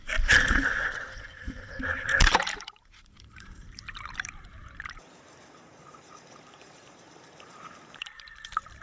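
Water sloshing and gurgling around an underwater camera towed on a fishing line as it is pulled through and out of the water. It is loudest and busiest in the first three seconds, then drops to a quiet steady hiss.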